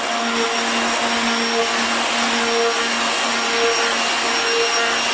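Electric random orbital sander running steadily with a steady motor whine, its pad sanding down filler on a fibreglass-and-epoxy rudder.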